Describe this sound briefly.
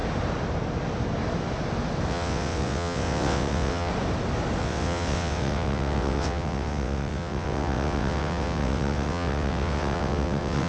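Steady rush of wind on the microphone and water noise from a boat moving at sea, with a low engine drone underneath.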